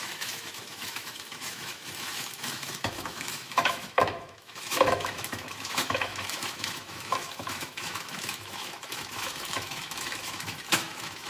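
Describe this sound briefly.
Frozen fruit pieces clattering into an empty blender jar in a run of small knocks and clicks, with plastic freezer bags crinkling as they are handled.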